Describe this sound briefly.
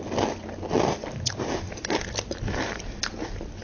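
Chewing and crunching a spoonful of Nesquik Duo chocolate cereal balls in milk.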